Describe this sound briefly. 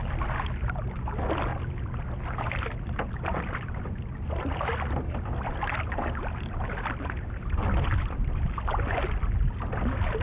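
Double-bladed kayak paddle strokes.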